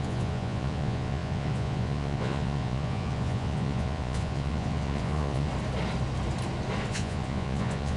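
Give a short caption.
JR Hokkaido KiHa 183 series diesel railcar running at speed, heard from inside the front car: steady diesel engine hum over the rumble of wheels on rail.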